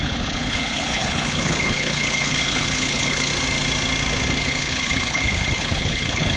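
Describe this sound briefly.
Woodland Mills HM122 portable band sawmill running at a steady speed as its band blade cuts into a fir log.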